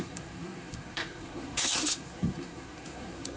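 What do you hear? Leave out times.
Small metal tools clicking and tapping against a smartphone's frame and screws during disassembly.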